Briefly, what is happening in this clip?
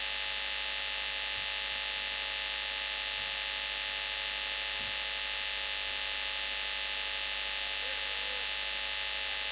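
Steady electrical hum and hiss on the audio line, made of several fixed tones over a constant hiss, with nothing else heard.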